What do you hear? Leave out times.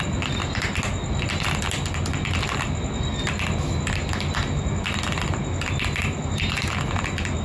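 Keychron Q1 mechanical keyboard being typed on continuously: lubed Jwick Black linear switches on the stock steel plate with GeekArk keycaps, the case dampened with foam and polyfill and tape-modded. A quick, irregular stream of keystroke clacks with the occasional louder stroke.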